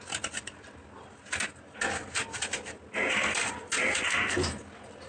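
Paring knife cutting into small whole raw eggplants (brinjals) held in the hand. A few faint short clicks come first, then several longer slicing strokes from about two seconds in.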